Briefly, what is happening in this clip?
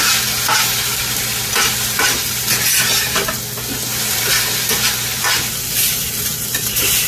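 Metal spatula scraping and clacking against a frying pan as okra and potatoes are stirred, over a steady sizzle of frying.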